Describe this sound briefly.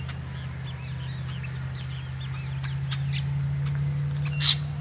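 House sparrows and other small birds chirping in a tree: many short, light chirps.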